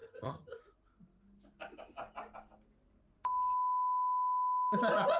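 Censor bleep: a single steady high-pitched beep tone cuts in abruptly about two-thirds of the way through and holds to the end, blanking out a spoken word. Quiet talk comes before it, and talk and laughter return over the tone near the end.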